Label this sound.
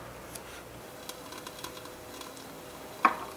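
frying food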